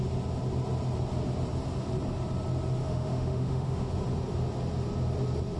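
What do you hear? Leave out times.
Twin Honda 225 four-stroke V6 outboard motors pushing a speedboat at speed, a steady low drone that holds even throughout.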